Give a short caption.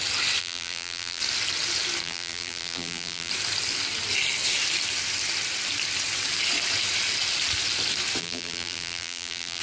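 Masala-marinated fish steaks sizzling as they shallow-fry in hot oil in a frying pan. The steady sizzle brightens at a few moments as more pieces are laid in.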